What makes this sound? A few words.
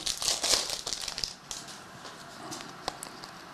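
card pack wrapper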